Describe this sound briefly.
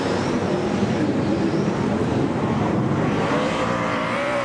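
Super saloon race cars' V8 engines racing round a dirt speedway oval, revving up and down through the corners.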